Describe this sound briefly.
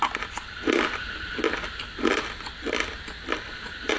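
Close-miked biting and chewing of hard, chalk-like white blocks: an irregular string of sharp, dry crunches and snaps, with softer chewing between them.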